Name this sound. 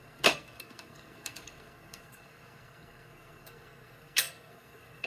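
stitching machine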